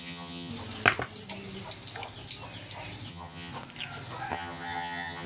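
Banana fritters frying in a little oil in a wok, with short clucking calls throughout and a sharp click about a second in.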